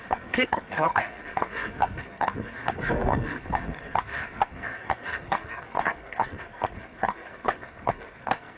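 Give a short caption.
A Friesian horse's hooves trotting on a tarmac lane.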